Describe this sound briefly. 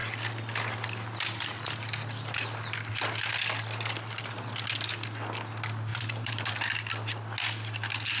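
Shock-corded tent pole sections clicking and clinking against each other as they are pulled apart and folded, in quick irregular runs.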